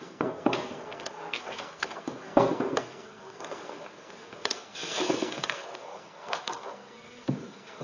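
A puppy's plywood wobble board tipping and knocking on a rubber-mat floor as the puppy climbs onto it and shifts its weight, giving irregular knocks and clatters with scuffling paws between them.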